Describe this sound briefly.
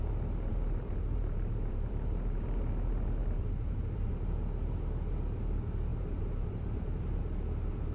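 Cessna 152's four-cylinder Lycoming engine and propeller droning steadily, mixed with rushing wind noise, on final approach to landing.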